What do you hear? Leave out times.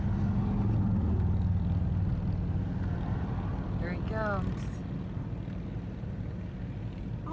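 Steady low hum of a car's engine running, heard from inside the cabin, with a few short bursts of voices.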